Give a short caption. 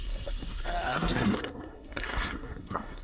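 A short high yell.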